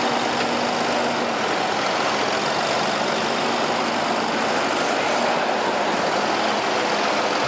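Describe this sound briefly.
Large Fendt tractor's diesel engine running steadily as the tractor pulls a reversible plough through wheat stubble.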